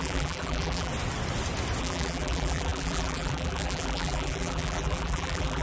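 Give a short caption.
Steady rain falling: an even hiss flecked with many small ticks of drops, unchanging throughout.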